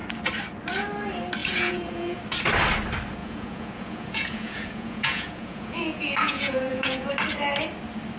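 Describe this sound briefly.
A spatula scraping and knocking against a stainless steel frying pan as scrambled eggs are stirred and turned. The strokes come as irregular clinks and scrapes.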